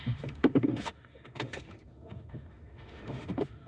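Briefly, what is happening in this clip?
Water sloshing against the hull of a small wooden outrigger boat, with scattered irregular knocks.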